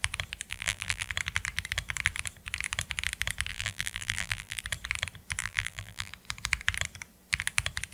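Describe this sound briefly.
Typing sound test on a Heavy Shell Pare65 65% keyboard: an aluminium case with a flex-cut PCB, Domikey Astronaut switches and Domikey Fading keycaps.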